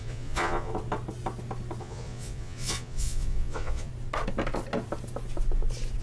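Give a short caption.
Hands working paper stickers and a craft knife on a desk.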